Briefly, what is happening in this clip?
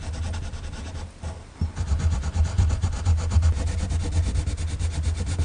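Colored pencil scratching on paper in quick, short back-and-forth strokes as a dark area is shaded in, with a low rumble underneath.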